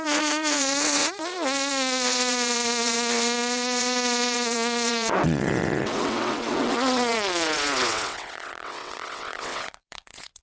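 Brushless motors and 5-inch propellers of an FPV quadcopter (2206 2700KV motors, 5x4.3 props) whining, the pitch following the throttle. It rises as the quad climbs, holds a steady high buzz, drops suddenly, then swoops up and down again and fades. It cuts in and out near the end.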